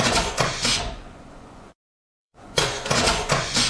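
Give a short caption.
Pneumatic touch marking machine cycling.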